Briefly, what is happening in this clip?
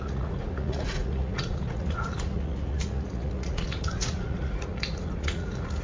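Whole boiled shrimp being peeled by hand and eaten: the shells crackle and snap in irregular clicks, with chewing between, over a steady low hum.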